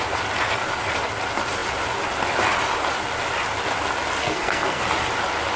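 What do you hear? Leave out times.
Polao rice sizzling in a pot on a gas stove, a steady hiss as its milk-and-water liquid is nearly cooked off. A wooden spatula stirs and scrapes through the rice a few times.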